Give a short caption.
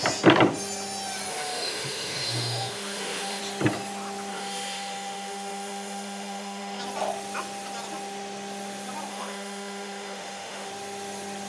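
Heavy hardwood slabs knocking and thudding against each other and the supports as they are handled.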